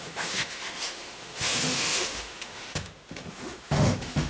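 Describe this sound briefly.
Packing being handled.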